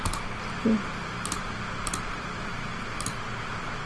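Computer mouse clicking about four times, each click a quick pair of ticks, over faint room noise.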